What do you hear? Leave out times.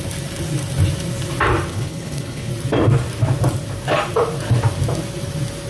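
Chicken pieces sizzling gently in a pan over a steady low hum, with a few sharp knocks and clatters of a utensil against the pan.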